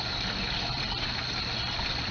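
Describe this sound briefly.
Water trickling steadily in a backyard koi pond, an even running-water sound.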